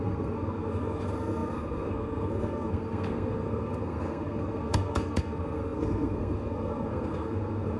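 Steady mechanical drone, with three sharp clicks about halfway through.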